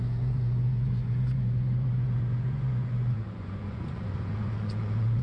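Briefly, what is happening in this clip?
A vehicle's engine running as it drives slowly, a steady low hum.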